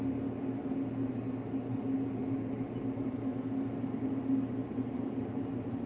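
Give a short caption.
Steady ship's machinery drone with a strong, even low hum.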